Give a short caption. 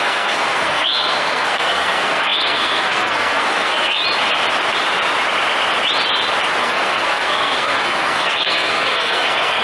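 Birds calling outdoors.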